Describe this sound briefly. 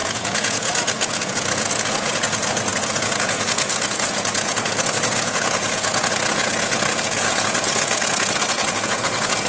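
Loud, steady drag-strip engine noise from racing engines running.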